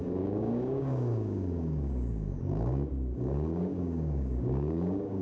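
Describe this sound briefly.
Mitsubishi Montero Sport's diesel engine being revved over and over through an aftermarket turbo-back exhaust with twin tips.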